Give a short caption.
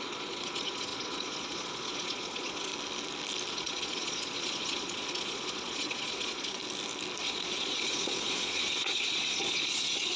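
Slit green chillies sizzling in hot oil in a pan, stirred with a wooden spatula that clicks and scrapes against the pan.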